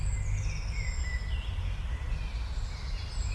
Siemianowice, Miejski park, ambience /w distant city traffic
(Sony PCM D50, DPA4060)